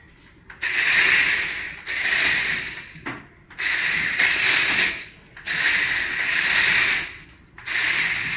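Toy stunt RC car's electric motors and gears whirring in about five spurts of one to two seconds, with short breaks between, as it is driven across a marble floor.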